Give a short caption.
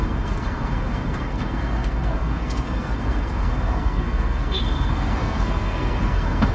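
Steady city road traffic.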